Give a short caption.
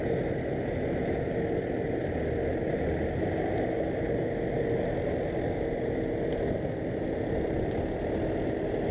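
Diesel engines of a Claas Lexion 460 combine harvester and a John Deere 6420 tractor running steadily under load while harvesting barley, a continuous engine drone over the rough sound of the machinery working.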